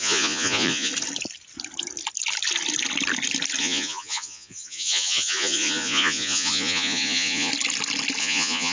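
Water trickling and splashing over rocks in a small stream, a steady wash of sound that briefly drops away twice in the first half.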